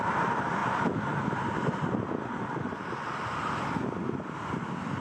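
Strong wind buffeting the microphone: a steady, flickering rush of noise, after a short dead-silent gap at the very start.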